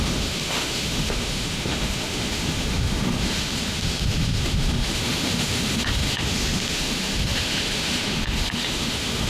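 Lamb pieces sizzling and frying with onions in a pan on a portable gas-canister camping stove. A metal spoon stirs them, clinking sharply against the pan twice around the middle and twice more about three-quarters in, over a low rumble.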